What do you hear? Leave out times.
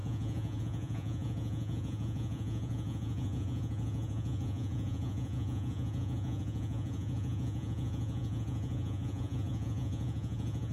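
A steady, unchanging low mechanical drone with a fine rattly texture, loud throughout.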